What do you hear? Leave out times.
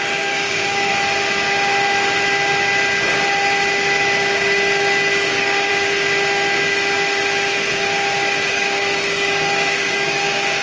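CNC milling machine spindle running at a steady high speed while a small end mill cuts a contour into a plastic plate: an even whine of fixed pitch over a steady hiss, unchanging throughout.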